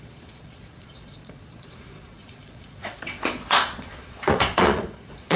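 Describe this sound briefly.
A grated-Parmesan shaker can and a dinner plate handled on a kitchen counter.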